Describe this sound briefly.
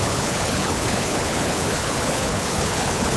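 Whitewater rapids of a mountain creek rushing over rocks through a narrow canyon just above a waterfall: a loud, steady whoosh of water.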